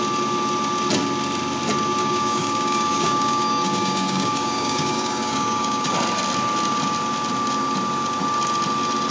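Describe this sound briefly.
3D printer's stepper motors running as it prints: a steady high whine with shifting lower tones as the head and bed move, and a few short clicks.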